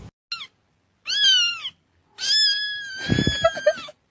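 Kitten meowing three times, high-pitched: a very short meow, a longer one that rises and falls, then a long drawn-out one with a brief low thud under it partway through.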